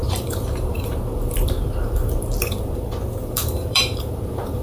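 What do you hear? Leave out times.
Close-miked chewing and crunching of crisp turkey bacon.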